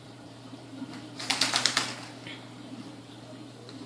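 A plastic Easter egg handled by a small child: a quick burst of rattling plastic clicks, lasting about half a second, about one and a half seconds in.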